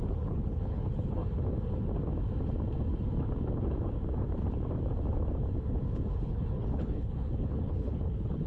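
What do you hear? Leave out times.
Wind buffeting the microphone during a fast road-bike descent: a steady low rumble.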